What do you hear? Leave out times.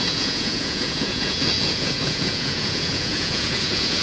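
Freight cars of a long mixed train rolling past at speed: steel wheels rumbling and clattering over the rails.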